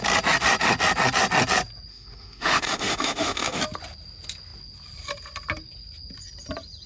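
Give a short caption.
Hand saw cutting through green bamboo poles resting on a log, in rapid back-and-forth strokes.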